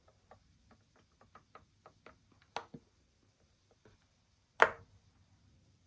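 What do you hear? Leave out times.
Control dial of a ResMed AirSense 10 AutoSet CPAP machine being turned and pressed to move through its menus. A run of small ticks between a few louder clicks.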